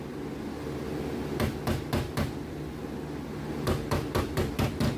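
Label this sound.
hammer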